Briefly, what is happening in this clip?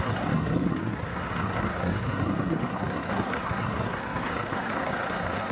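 Kenworth heavy wrecker's diesel engine idling steadily.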